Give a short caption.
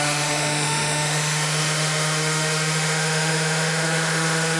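The straight-six engine of a race-prepared 1989 BMW 325i E30, heard from inside the cabin, pulling hard with its pitch climbing steadily.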